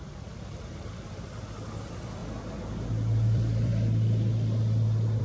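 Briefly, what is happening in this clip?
A motor vehicle going past: engine and road noise build up steadily.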